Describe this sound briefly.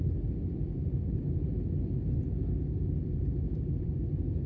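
Steady low rumble of an airliner in flight as heard inside the cabin: jet engine and airflow noise, unchanging throughout.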